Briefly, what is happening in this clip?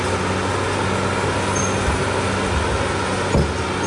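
Caterpillar D6R XL bulldozer's diesel engine running under load while the machine pushes soil.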